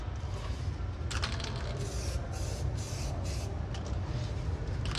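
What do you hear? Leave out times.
Samurai Paint aerosol spray can spraying in short repeated bursts of hiss as the nozzle is pressed for pass after pass over a test panel.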